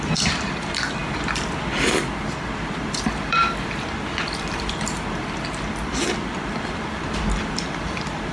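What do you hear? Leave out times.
A person eating soup: chewing, wet mouth smacks and sips from a wooden spoon, in scattered short clicks.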